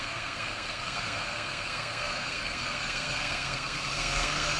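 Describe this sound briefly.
Snowmobile engine running at a steady speed under way.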